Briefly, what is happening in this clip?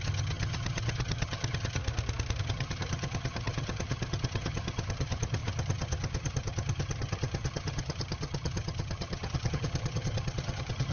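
Old diesel tractor and machinery engines running, with a steady, even engine beat and a strong low hum that holds level the whole time.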